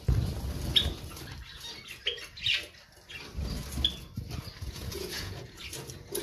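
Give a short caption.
Small caged finches, Java sparrows and zebra finches, giving many quick, high chirps and fluttering about in the cage, over irregular dull low thumps.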